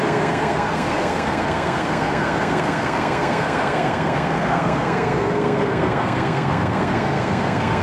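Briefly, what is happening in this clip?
Steady, loud roar of a Boeing 747-400's four jet engines as the airliner moves along the runway for takeoff.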